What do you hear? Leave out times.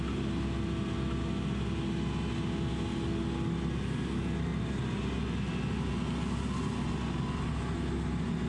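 Hydraulic excavator's diesel engine and hydraulics running steadily under digging load, heard from inside the operator's cab.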